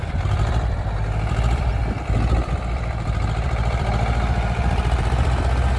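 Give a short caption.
Swaraj 724 FE tractor's two-cylinder diesel engine running steadily as the tractor pulls a cultivator through the soil.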